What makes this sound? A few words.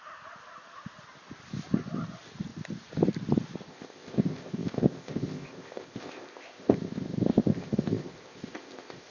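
hound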